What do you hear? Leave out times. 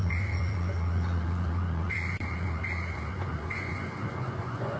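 Recorded soundtrack for a modern dance piece played over loudspeakers.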